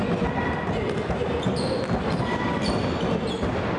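Basketball game in a gym: the ball bouncing on the hardwood court, with brief high squeaks and voices in the hall.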